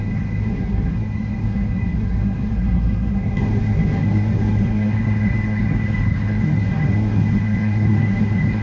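Steady low hum with a few faint, steady high tones above it. It gets a little louder and brighter about three seconds in.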